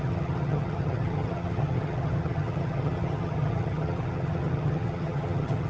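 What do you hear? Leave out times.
Microwave oven running as it heats food: a steady whir with a low electrical hum.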